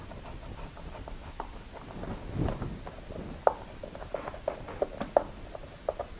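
Light clicks and scrapes of a plastic plug-socket faceplate being pushed back onto its wall box and lined up with a screwdriver, with two sharper clicks about three and a half and five and a half seconds in.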